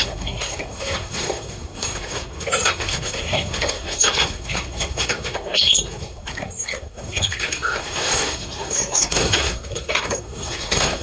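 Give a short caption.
Small aviary songbirds (finches and canaries) fluttering their wings as they fly about and land, with short high chirps and call notes now and then.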